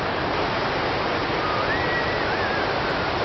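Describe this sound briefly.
Steady hiss of wind on the microphone.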